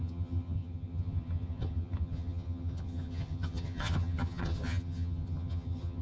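Small scissors snipping through a sticker sheet: scattered short clicks, with a quicker run of snips about four to five seconds in. A steady low hum runs underneath.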